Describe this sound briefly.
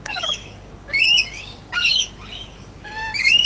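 A mixed flock of birds, rainbow lorikeets among them, calling without a break: quick, arching chirps one after another.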